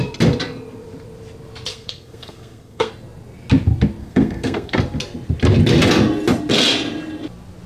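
Wire freezer shelves being slid onto their supports and set in place: scattered light clicks, rattles and knocks. The busiest spell comes about five to seven seconds in.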